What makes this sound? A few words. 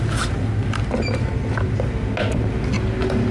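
chirping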